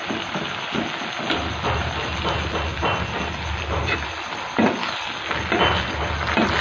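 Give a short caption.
Oil sizzling steadily as moong dal fritters deep-fry in a metal kadai.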